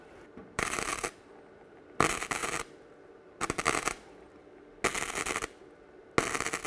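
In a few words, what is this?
welder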